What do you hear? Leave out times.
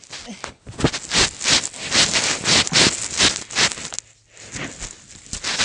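A run of irregular rustling and scuffing noises from clothing and handling close to the microphone.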